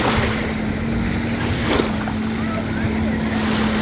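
Jet ski engine droning steadily, a single even hum that drops slightly in pitch about two seconds in, over small waves lapping and wind on the microphone.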